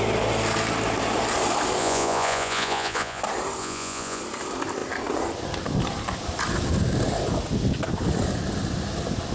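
Skateboard wheels rolling and grinding over a concrete bowl, with scattered sharp clacks and knocks of the board.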